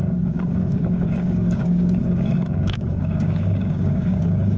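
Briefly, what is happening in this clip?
Off-road vehicle engine running steadily at crawling speed, with scattered snaps and scrapes of brush against the machine.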